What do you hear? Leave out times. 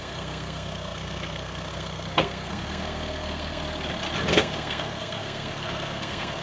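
JCB 1CXT compact backhoe loader's diesel engine running steadily, its note shifting now and then as the backhoe hydraulics are worked. Four sharp clunks come as the backhoe arm is raised and folded.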